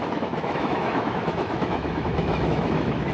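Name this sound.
train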